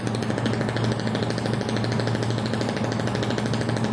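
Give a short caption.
400 W mold laser welding machine firing a rapid, even train of laser pulses, each a sharp tick.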